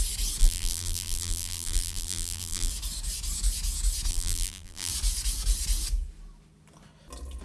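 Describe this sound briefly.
Steel kitchen knife blade scraped back and forth on a coarse whetstone: the back of the blade is being ground to reshape a chipped edge.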